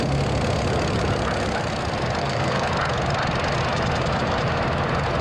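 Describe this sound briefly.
EMD SW8 diesel switcher locomotive, with its eight-cylinder 567 engine, running steadily with a few faint clicks.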